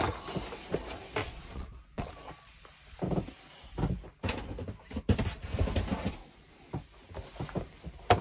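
Cardboard model-kit boxes being handled, set down and slid about on a cloth, with irregular rustling, scraping and soft knocks.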